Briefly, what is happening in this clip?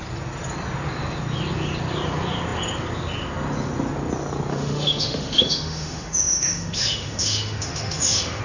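Orange-headed thrush singing: clusters of quick, very high chirps and trills with short pauses between them, over a steady low background rumble.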